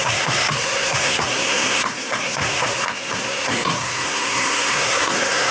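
Chef's knife chopping green onion on a plastic cutting board in quick, even taps about four a second, thinning out and stopping about three and a half seconds in, over the steady sizzle of chicken and vegetables frying in a pot.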